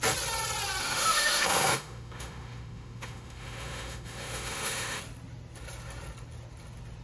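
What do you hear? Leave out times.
Cordless drill/driver driving a screw into plywood.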